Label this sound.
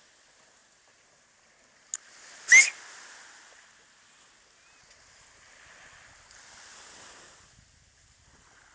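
waves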